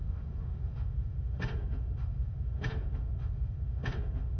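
Jeep Wrangler JK crawling slowly up granite rock: a steady low engine rumble, with three sharp, ringing clacks evenly spaced about a second apart.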